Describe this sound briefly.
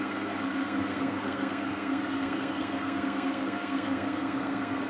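Steady electric hum of a small motor.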